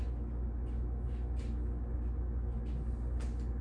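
Room tone: a steady low hum with a few faint, short ticks scattered through it.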